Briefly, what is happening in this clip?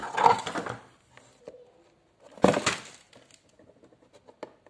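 Cardboard box being opened and its packaging handled.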